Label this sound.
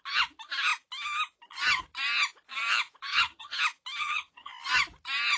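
chicken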